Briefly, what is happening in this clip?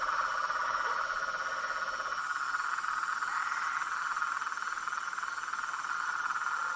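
Chorus of frogs and tree frogs calling together: steady overlapping trills, with a lower call coming and going underneath and thin high tones above.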